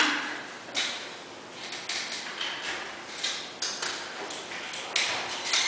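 Drywall stilts knocking on a bare concrete floor as the wearer steps about, irregular clacks roughly a second apart, with a brief squeak near the end.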